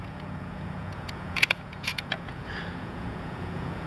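Sharp cracks about one and a half seconds in, and twice more within the next second, from a single-shot .22 LR rifle at the bench, over a steady low hum.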